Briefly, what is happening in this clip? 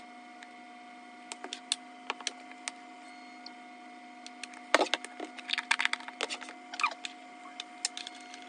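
Plastic wrappers crinkling and tearing as processed cheese slices are peeled out of them.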